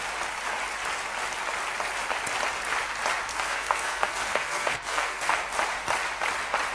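Large audience applauding. The clapping is a dense wash at first, and from about two and a half seconds in single claps stand out more and more.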